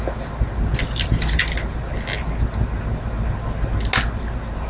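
A few scattered light clicks and taps of hands handling small objects while a fidget spinner is being got out, the sharpest about four seconds in, over a low steady hum.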